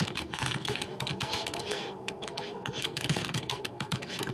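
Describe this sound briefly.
Typing on a computer keyboard.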